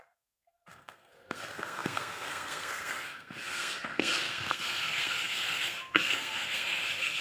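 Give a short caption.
A hand rubbing and mixing crumbly rice flour in a plastic basin.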